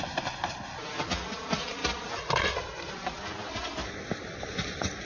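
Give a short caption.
Alpine ibex horns clashing as young males spar.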